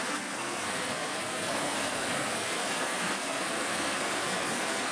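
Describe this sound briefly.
Fast, turbulent river water rushing and churning past a stone embankment: a loud, steady rush of white water.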